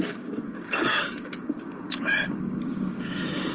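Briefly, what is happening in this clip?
Sipping through a straw from a plastic fountain-drink cup, with small clicks of ice and lid.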